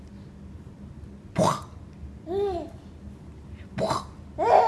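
Baby laughing in short, high-pitched squeals, twice, the second longer and wavering. Each squeal follows a short, sharp cough-like sound.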